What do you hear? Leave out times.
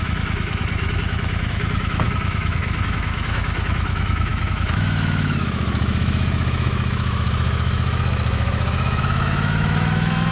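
Royal Enfield Interceptor 650 parallel-twin engine running as the bike is ridden, with wind rush on the microphone.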